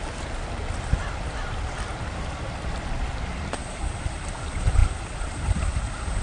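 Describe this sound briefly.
Shallow river rushing over rocks and through riffles in a steady wash of water, with an uneven low rumble underneath.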